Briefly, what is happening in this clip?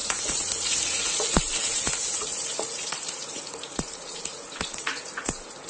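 Panch phoron seeds and dried red chillies sizzling in hot oil in a nonstick pan, stirred with a spatula. The hiss fades gradually and is broken by scattered sharp clicks.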